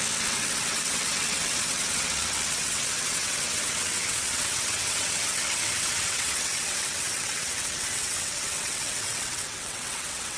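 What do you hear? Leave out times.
D&S IQ 2.0 touchless in-bay car wash running: high-pressure water spray drumming steadily on a car, over a steady low machine hum.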